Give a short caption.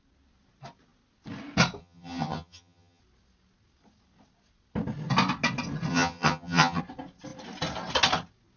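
Metal pots and lids knocking and clattering as they are set onto a cabinet shelf, in several bursts of handling with short quiet gaps between.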